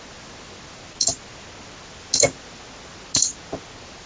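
Computer mouse button clicking three times about a second apart, each a short press-and-release click, with a fainter tick near the end.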